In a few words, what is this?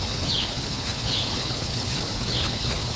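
bird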